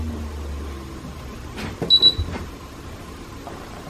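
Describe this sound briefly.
Sharp FU-T51CX air purifier's control panel beeping as its buttons are pressed.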